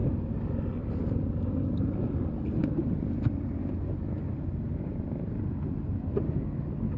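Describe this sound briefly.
A motorboat's engine running steadily with a low hum, with a few sharp knocks.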